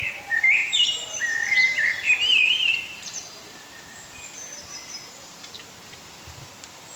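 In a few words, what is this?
bird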